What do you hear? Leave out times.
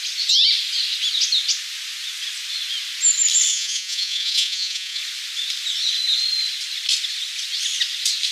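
Bramblings calling: scattered short high chirps and harsher notes.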